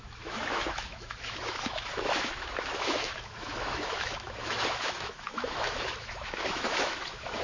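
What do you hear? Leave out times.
Small waves lapping on a sandy shore: a steady run of soft splashes.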